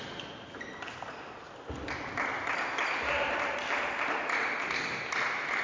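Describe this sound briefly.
Table tennis rally.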